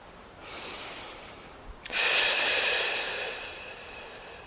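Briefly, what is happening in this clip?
A woman's breathing in three cycles: a quiet inhale.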